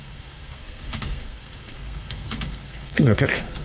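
Computer keyboard typing: a few faint, scattered keystrokes.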